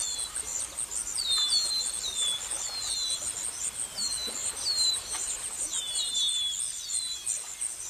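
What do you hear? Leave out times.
Outdoor nature ambience: insects trilling in a steady, high, fast-pulsing chorus.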